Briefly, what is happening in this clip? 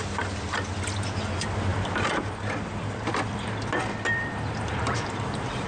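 Water sloshing in a plastic tub as a freshly mixed lye solution is stirred by hand with a stick, with scattered knocks and clicks.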